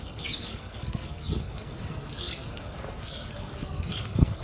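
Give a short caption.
A flock of house sparrows chirping, with many short, quick chirps overlapping. Wings flutter and a few low thumps come from birds landing and taking off around the feeding spot.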